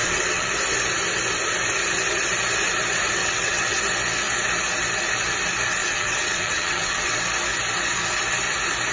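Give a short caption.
Tap water running steadily into an emptied Whoppers candy box, filling it.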